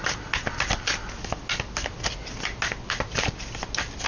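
A tarot deck being shuffled by hand: a quick, irregular run of faint card clicks and flicks, with a sharper snap near the end.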